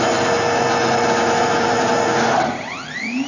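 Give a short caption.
Stepper motors of a homemade CNC gantry driving an axis.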